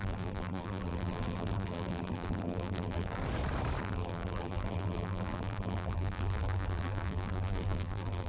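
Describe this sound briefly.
Triumph Speed Triple's three-cylinder engine running at highway speed, largely buried under loud, steady wind rush on the bike-mounted camera's microphone.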